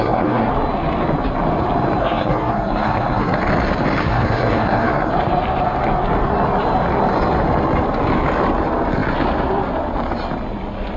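Electric drive of a 1/10 scale RC crawler whining as it climbs: a 540-size 45-turn brushed motor and geared drivetrain, the pitch drifting up and down with the throttle. Scattered small crunches and ticks come from the tyres working over loose sand and stones.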